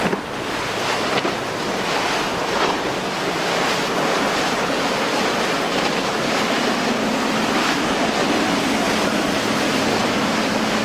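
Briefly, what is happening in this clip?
Wind buffeting the microphone over churning waves and boat wake.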